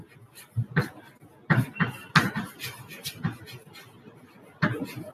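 Chalk writing on a blackboard: a dozen or so irregular sharp taps and short strokes as the letters are written.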